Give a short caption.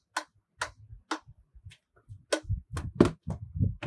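Field hockey stick tapping a ball in freestyle dribbling.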